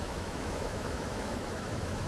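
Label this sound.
stream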